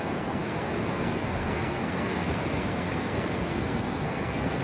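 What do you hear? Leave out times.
Ocean surf breaking and washing in a steady rush of noise, with no separate events standing out.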